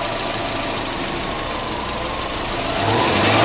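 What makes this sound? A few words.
car engine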